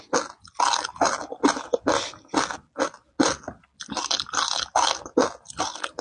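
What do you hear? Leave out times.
A person chewing a mouthful of small ice granules close to a lapel microphone.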